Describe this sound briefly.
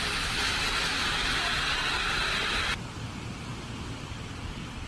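Water jets of a plaza fountain spraying and splashing onto the basin: a steady, bright hiss of falling water that grows slightly louder.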